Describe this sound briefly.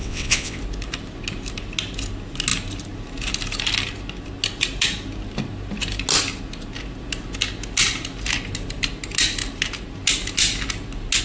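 Scattered sharp clicks and taps of a small die-cast model car being handled and knocked against a table.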